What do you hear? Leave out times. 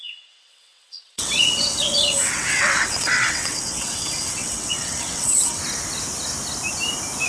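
Outdoor bird chorus.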